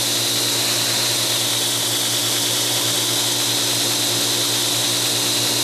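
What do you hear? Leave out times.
Belt grinder running steadily while a steel knife blade, held in a clamp-on jig, is ground against the belt: a constant hiss of grinding over the motor's hum, with the higher grinding tone wavering slightly as the blade is worked.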